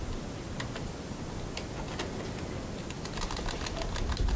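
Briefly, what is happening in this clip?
Computer keyboard typing, faint: scattered keystroke clicks in short runs, with a few dull low thumps between them.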